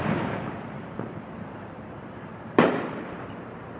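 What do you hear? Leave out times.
Distant aerial fireworks shells bursting.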